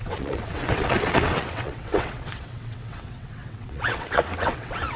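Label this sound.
tent fabric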